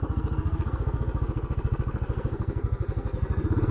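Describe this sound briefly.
Royal Enfield Classic 500's air-cooled single-cylinder engine pulling away at low revs with an even thumping exhaust beat.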